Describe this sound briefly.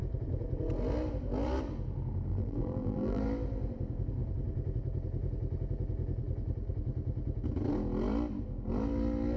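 Side-by-side UTV engine running loud and steady, blipped hard several times with the pitch sweeping up and back down in quick revs.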